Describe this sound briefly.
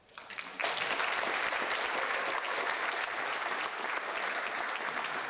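Audience applause.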